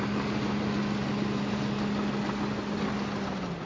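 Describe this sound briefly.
Caterpillar crawler dozer's diesel engine running steadily.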